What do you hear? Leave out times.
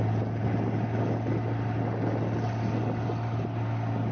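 Combine harvester's diesel engine and threshing machinery running steadily under load while harvesting rice, a constant deep drone.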